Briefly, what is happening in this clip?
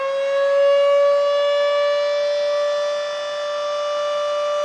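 Federal Sign and Signal Model 7B outdoor warning siren sounding a wail.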